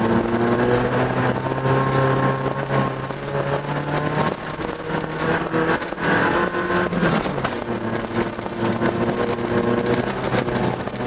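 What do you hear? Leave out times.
A car being driven on an ice track, heard from inside the cabin: the engine runs under a steady noise of tyres on snow and ice.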